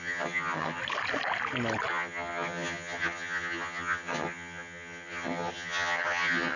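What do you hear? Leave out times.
A wet gill net being hauled by hand over the side of a small boat, with water dripping and splashing off the mesh and irregular knocks and patters as net and sardines come aboard.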